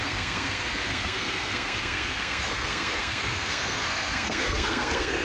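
Steady rushing of river water flowing over rocks, with a brief low rumble about four and a half seconds in.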